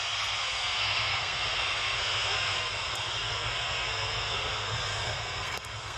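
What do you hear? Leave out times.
Boeing 747-200 freighter's four Rolls-Royce RB211-524D turbofans running as the jet taxis past: a steady, loud jet noise with high whining tones over a low rumble.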